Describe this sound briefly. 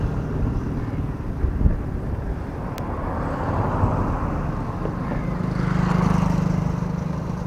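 Road traffic passing close by: cars and motorcycles going by one after another, each pass swelling and fading over a steady low engine hum.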